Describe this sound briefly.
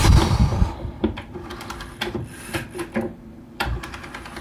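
Irregular mechanical clicking from a Carillon 31-day pendulum wall clock as its hands are turned by hand at the dial.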